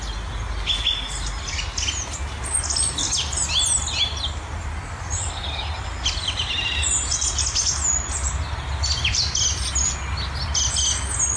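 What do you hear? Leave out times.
Small songbirds chirping, many short high-pitched calls overlapping throughout, over a low steady rumble.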